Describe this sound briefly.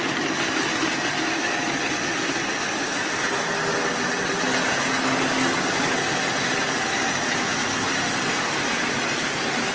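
Model train running round the layout: the locomotive's small electric motor whirring and the wagon wheels running on the rails, a steady mechanical running sound.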